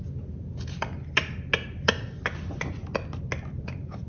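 Paper pages of a hardcover picture book being turned and pressed flat by hand: a faint run of short crisp clicks and rustles, several a second, starting about a second in.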